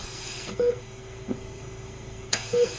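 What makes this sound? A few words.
medical monitor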